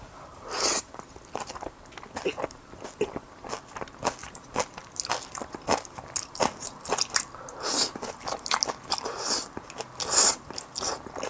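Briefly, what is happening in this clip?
Close-miked eating of black-bean-sauce instant noodles.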